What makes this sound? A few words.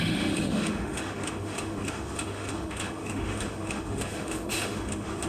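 ticking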